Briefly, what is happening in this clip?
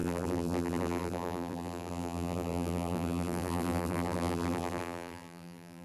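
Small sea waves breaking on a sandy beach and washing up the sand, two in turn.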